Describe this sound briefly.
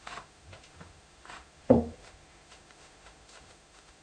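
Irregular soft knocks and taps as a knife cuts a lump of dough into pieces against a silicone baking mat and the pieces and a wooden rolling pin are handled and set down.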